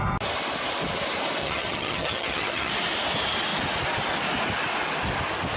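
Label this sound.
road noise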